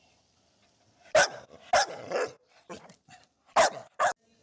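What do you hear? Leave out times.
A pit bull barking loudly close by.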